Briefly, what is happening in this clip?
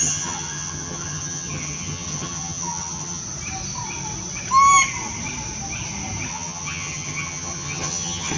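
Small birds chirping and twittering over a steady high-pitched whine.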